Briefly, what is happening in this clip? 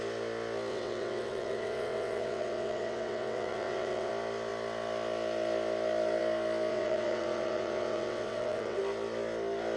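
Dremel Moto-Shop scroll saw running steadily, its reciprocating blade cutting a hand-fed piece of 5 mm plywood.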